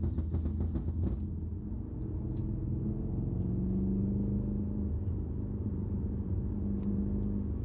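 BMW M5's V8 engine heard from inside the cabin, accelerating: its drone climbs in pitch and loudness over a couple of seconds, then holds steady. For the first second and a half a rapid, evenly spaced run of sharp ticks sounds over it.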